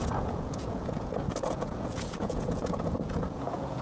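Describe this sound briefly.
Metal spoon scraping and crushing match-head powder on paper laid on a table.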